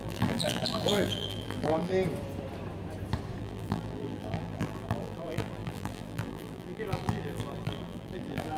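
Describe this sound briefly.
A basketball bouncing on an outdoor hard court during a pickup game, with short sharp knocks scattered throughout.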